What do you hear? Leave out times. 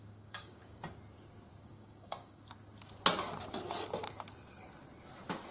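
Metal ladle knocking and scraping against the inside and rim of an aluminium stew pot while stew is ladled out: several separate sharp clinks.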